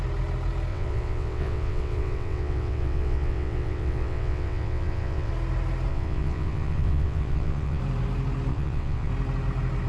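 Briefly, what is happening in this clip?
The diesel engine of a Kalmar DCD 200-12 LB 20-tonne forklift idling steadily.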